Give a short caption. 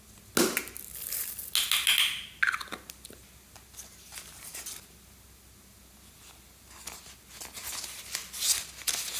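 Hands handling small plastic makeup containers and slime at close range: scattered sharp plastic clicks and taps, with short sticky, crackling squishes as the contents are squeezed out, separated by quiet.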